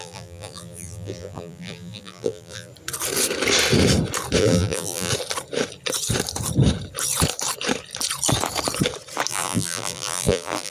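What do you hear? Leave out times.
Crisp, irregular crunching of freezer frost as a metal spoon scoops into it and the frost is chewed. The crunches come thicker in two long stretches.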